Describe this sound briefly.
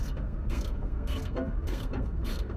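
Hand tools working the bolts of a bus's exhaust pipe fittings.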